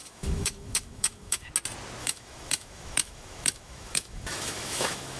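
About a dozen sharp, evenly spaced strikes, two to three a second, like hammer blows, stopping about four seconds in. A steady low hum and a rushing noise follow.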